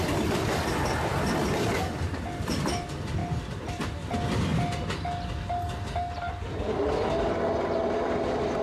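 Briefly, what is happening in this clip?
A railway warning signal pulses steadily as a KiHa 189 diesel limited express approaches.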